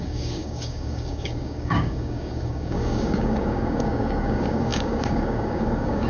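A few sharp clicks over a steady low hum. The loudest click comes about two seconds in and another a little after five seconds.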